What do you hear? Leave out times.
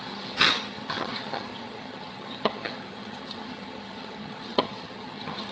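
A few light clicks and knocks of kitchen utensils and dishes as sauce is handled.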